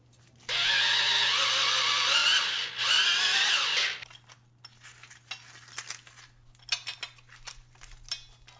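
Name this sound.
power tool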